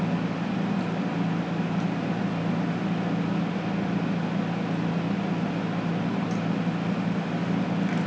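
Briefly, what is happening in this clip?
Steady low electrical hum of a resistance soldering unit while its large plier-style electrodes clamp and heat a standoff to melt the solder rings.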